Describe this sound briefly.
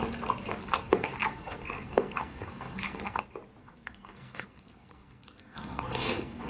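Close-miked wet chewing and mouth sounds of a person eating chewy bakso aci (tapioca meatballs) in spicy broth: irregular smacks, squelches and small clicks.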